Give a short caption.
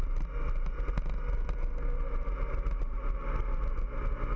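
Kawasaki ZX-14R's 1441 cc inline-four running steadily at a standstill.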